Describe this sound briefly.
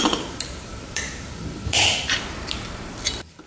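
Round-nose pliers working small brass wire chain links: scattered sharp little metallic clicks and clinks, some in quick runs of three or four.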